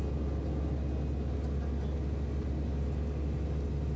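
Jet airliner cabin noise in the climb after takeoff: a steady, loud, low drone of the engines and the airflow, heard from a window seat over the wing.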